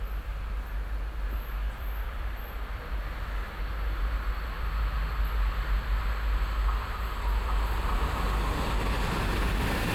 rudolstadt, station, freighttrain passing
Nearby the station at the railroad tracks. The sound of a fast freighttrain passing by. I was a bit astonished of the powerful wind that was effected by the train.
soundmap d - topographic field recordings and social ambiences